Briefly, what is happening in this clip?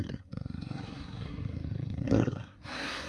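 Amur leopard calling: a run of rasping roars, each made of rapid pulses, with short breaks between them.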